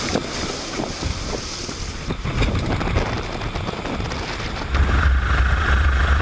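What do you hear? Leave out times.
Gusty wind noise.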